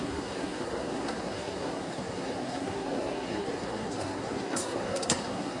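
Hands rolling a filled dough sheet on a wooden chopping board, soft handling sounds over a steady background noise, with two light clicks about four and a half seconds in.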